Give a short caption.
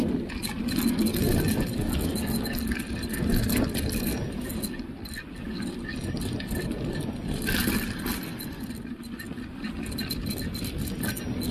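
Mountain bike ridden along a dirt forest singletrack: an uneven low rumble of tyres on the trail and wind on the microphone, broken by frequent rattles and knocks from the bike over bumps.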